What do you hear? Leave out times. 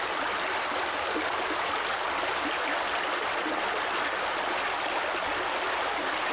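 Shallow mountain stream running over stones: a steady rush of water.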